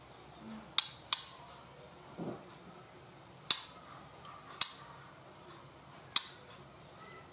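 Young white-rumped shama in its cage: five sharp, isolated clicks at uneven intervals, with a soft low thud about two and a half seconds in.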